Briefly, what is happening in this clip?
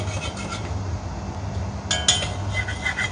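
Metal spatula scraping and clinking against a metal wok as it lifts and folds an omelet, in several short bouts.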